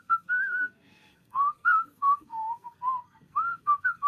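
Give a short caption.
A man whistling a tune through pursed lips, one clear note at a time, in phrases broken by short pauses.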